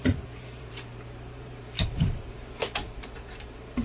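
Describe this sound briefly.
Record player's control and speed-change mechanism being worked by hand, its levers and linkage clicking and clunking between positions.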